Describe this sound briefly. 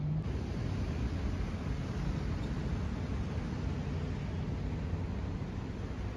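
City road traffic.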